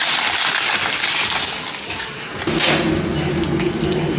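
Plastic stretch wrap crackling and rustling as it is pulled off a shipping box for about two seconds. Near three seconds there is one sharp knock, and then a steady low hum starts.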